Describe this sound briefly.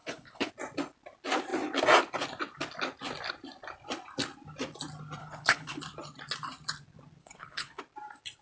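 Close-miked eating sounds from hand-eaten adobo.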